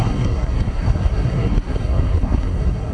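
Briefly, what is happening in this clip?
Wind buffeting the microphone of a camera carried in free flight, a steady low rumble of rushing air.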